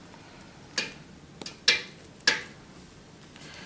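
About four sharp plastic clicks of pen caps being snapped off and on, spread over a second and a half, the third the loudest, over a faint steady refrigerator hum.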